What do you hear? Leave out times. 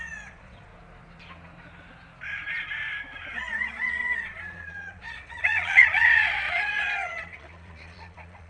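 Gamefowl roosters crowing: three long crows, one after another, the last the loudest.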